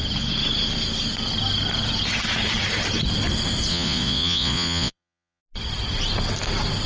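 Insects chirring steadily in a high, even buzz. About five seconds in the sound cuts out completely for half a second, then comes back with a louder sound that fades over the next two seconds.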